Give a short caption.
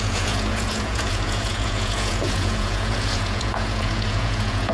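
Bangus (milkfish) sisig sizzling in a hot pan as two wooden spatulas stir and toss it, with scattered sharp knocks of the spatulas against the pan over a steady low hum.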